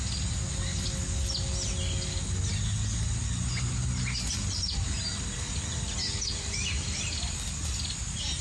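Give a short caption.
Outdoor ambience: crickets trilling steadily at a high pitch, with scattered short bird chirps and a low steady rumble underneath.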